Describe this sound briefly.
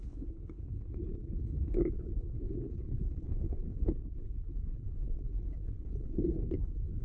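Muffled underwater sound through a submerged camera's waterproof housing.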